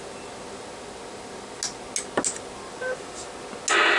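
Sharp clicks of buttons being pressed on a Team SR316D selcall unit: three in quick succession a little under two seconds in, then a faint short beep and one more click. At the very end the squelch of the second CB radio opens with a steady hiss, as the selcall signal wakes it from standby.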